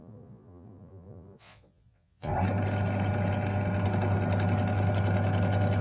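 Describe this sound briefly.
Bench drill press running, its bit drilling into an orange plastic LEGO piece clamped in a machine vise.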